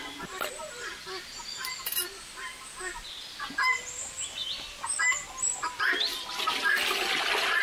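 Domestic fowl calling in short, scattered calls that grow busier near the end, with one sharp knock about half a second in.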